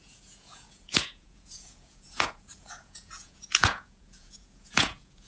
Sound effects > Human sounds and actions
Knuckles Cracking
Made knuckle cracking sounds for a horror scene where fingers were being pulled back. Recorded using an iPhone SE and the sound was deepened using Audacity.
creepy, knuckles